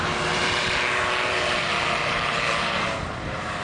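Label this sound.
paramotor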